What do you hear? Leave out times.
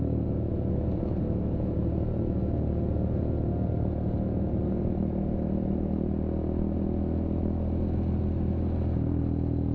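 Honda CBR150R's single-cylinder engine running while cruising, heard from the rider's seat over a steady rush of wind. The engine pitch shifts a few times as the throttle changes.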